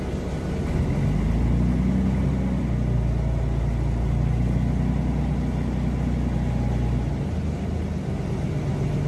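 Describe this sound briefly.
Mercedes-Benz O305 city bus's OM707 diesel engine heard from inside the passenger cabin.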